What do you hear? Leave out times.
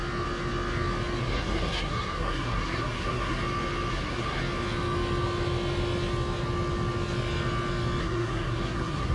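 4-ton R-410A air-conditioning condensing unit running: the compressor and condenser fan make a steady hum with two held tones. The compressor is getting loud, which the technician takes as a sign of a bad compressor.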